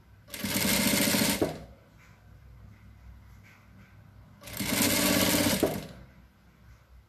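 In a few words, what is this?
sewing machine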